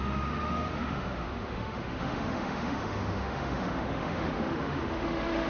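Double-decker bus engine running as the bus drives past close by, over steady road traffic noise. A high whine fades out about half a second in.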